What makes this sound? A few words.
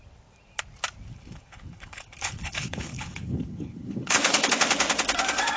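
machine gun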